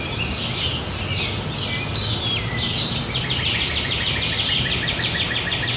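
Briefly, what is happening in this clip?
Birds chirping and trilling over and over.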